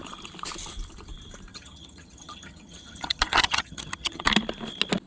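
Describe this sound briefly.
Metal camp cookware and a plastic water bottle being handled.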